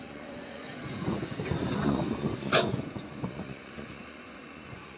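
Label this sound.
excavator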